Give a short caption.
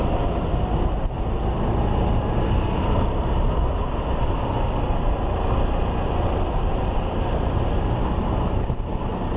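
Racing kart engine running at speed through a lap, its faint note gliding gently up and down, under a heavy steady low rumble from the onboard camera.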